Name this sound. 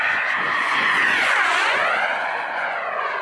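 model airplane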